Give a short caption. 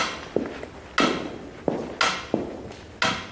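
Dead silence.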